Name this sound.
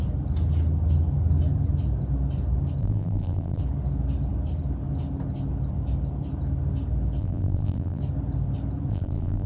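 cricket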